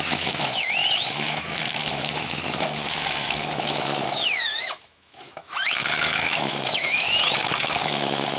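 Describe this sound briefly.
Brush cutter running at speed, its high whine rising and falling.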